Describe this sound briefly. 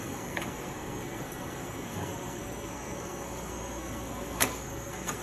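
Hot water running from a coffee brewer's hot-water faucet into a stainless steel gooseneck kettle as it is filled all the way up. A few sharp clicks are heard.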